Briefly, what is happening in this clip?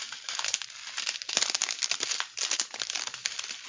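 Clear plastic bags of diamond painting drills crinkling as they are handled, in bursts with a few short pauses.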